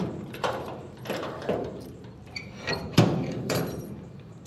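A series of irregular knocks and clatters, with sharp metallic clinks near the end.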